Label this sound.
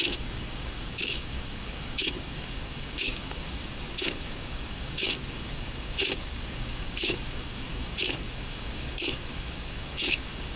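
servo motor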